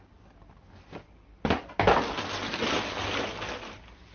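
A sharp knock, then about two seconds of crackling and crinkling as a clear plastic packaging bag is handled and crumpled. A smaller rustle follows near the end.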